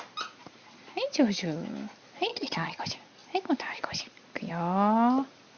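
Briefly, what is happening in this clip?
Toy poodles whining excitedly in play, with short pitched sounds sliding down in pitch and a few brief squeaks, among a woman's drawn-out calls to them.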